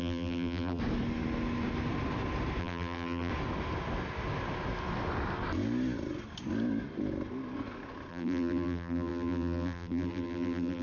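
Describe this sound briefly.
Enduro dirt-bike engine running at a steady pitch.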